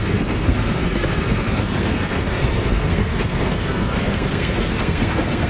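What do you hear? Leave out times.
Vintage passenger carriages of a departing steam train rolling past close by, the wheels clattering over the rail joints without a break.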